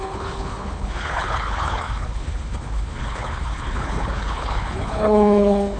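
Propeller aircraft droning overhead with a steady buzzing note. It grows to its loudest about five seconds in, then drops in pitch as the aircraft passes by near the end.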